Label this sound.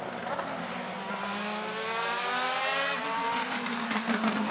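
race car engine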